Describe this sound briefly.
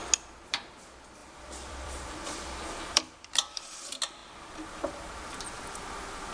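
Semi-automatic round-bottle labelling machine running, with frequent irregular sharp clicks and clacks over a faint low motor hum.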